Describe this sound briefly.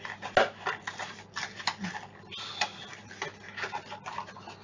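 A small cardboard Raspberry Pi 4 box being opened by hand: scraping and tapping of the cardboard flaps.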